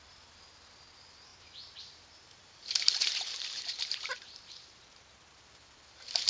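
Juvenile currawong bathing in a birdbath: two bouts of splashing as it flicks its wings in the water, about two and a half seconds in and again near the end.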